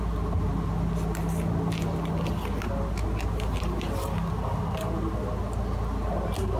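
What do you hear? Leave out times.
Tarot and oracle cards being picked up and gathered by hand off a cloth, giving scattered light clicks and taps of card against card. A steady low hum runs underneath.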